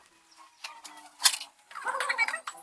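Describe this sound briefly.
Dishes washed by hand: short bursts of sponge scrubbing and squeaking on plates and cups, with a few sharp clinks of dishware.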